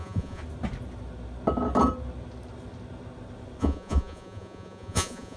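Aluminium pallet plate being set onto a CNC mill's pallet receiver: a few separate metallic knocks and clinks. The loudest comes about one and a half seconds in and rings briefly, and a sharp click follows near the end.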